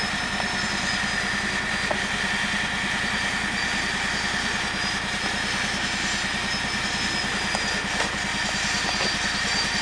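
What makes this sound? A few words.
hum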